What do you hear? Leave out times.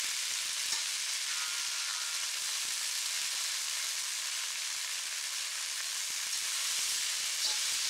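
A metal spatula scraping and knocking around a wok where onion paste and garlic fry gently in mustard oil.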